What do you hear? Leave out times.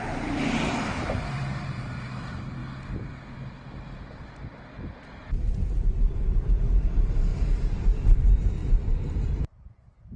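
Road traffic heard in several short cuts.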